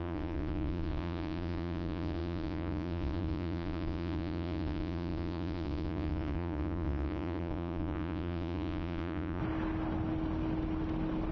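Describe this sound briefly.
A small speedboat's motor running steadily at speed, heard from on board, holding one even pitch throughout, with wind noise on the microphone.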